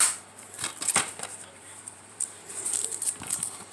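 Handling noise: a run of light clicks and knocks of objects being moved, with a sharp click near the end.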